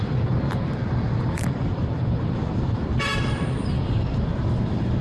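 Steady low rumble of town traffic from the streets below, with a vehicle horn tooting once, briefly, about three and a half seconds in. A short sharp click comes about one and a half seconds in.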